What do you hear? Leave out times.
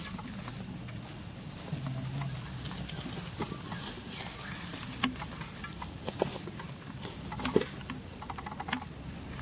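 Macaques feeding on leaf-littered ground: scattered small clicks and rustles over a steady high hiss.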